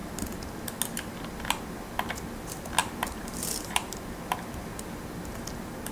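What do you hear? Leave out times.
Computer keyboard keys and mouse buttons clicking irregularly, a few clicks at a time with pauses between, over faint room hiss, as loop cuts are made with Ctrl+R and left and right clicks.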